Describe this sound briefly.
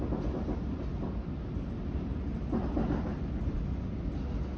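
A 115 series electric train heard from inside its passenger car as it pulls away and gathers speed. Steady running noise builds slowly, with the wheels knocking irregularly over rail joints and points.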